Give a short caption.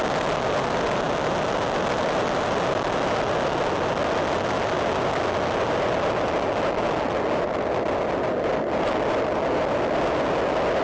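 2009 Honda Civic Si driven at speed: a loud, steady rush of engine, tyre and wind noise.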